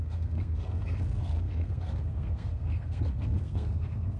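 Steady, loud low rumble of a moving vehicle, heard from inside the cabin while it travels along a highway.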